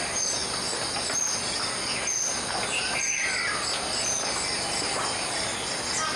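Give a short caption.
Outdoor ambience of a steady high-pitched insect chorus, with many short bird chirps and calls scattered through it.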